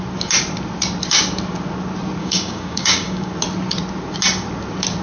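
Kizer Begleiter XL plunge-lock folding knife on Skiff ceramic pivot bearings being flipped open and closed. The blade snaps out and locks with sharp clicks, about eight of them, irregularly spaced.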